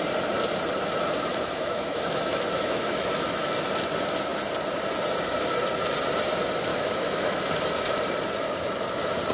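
A pan of spicy braised sea bream and tofu boiling hard over a stove: a steady rumbling bubble with a few faint clicks.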